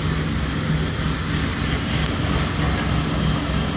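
Kubota DC105X rice combine harvester running steadily, a constant diesel engine hum with an even low drone.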